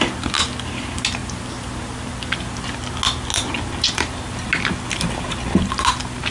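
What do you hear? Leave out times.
Close-up eating sounds of boiled crawfish: shells cracked and peeled by hand, with chewing and biting, heard as a string of sharp, irregular cracks and clicks.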